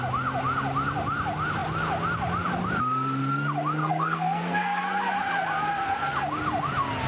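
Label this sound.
police siren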